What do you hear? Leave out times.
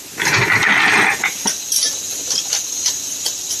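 Scattered light clicks and taps of hand tools and metal parts on a truck's rusty front brake and suspension.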